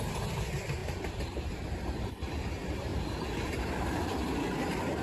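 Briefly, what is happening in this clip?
Freight train cars, tank cars and autoracks, rolling past close by.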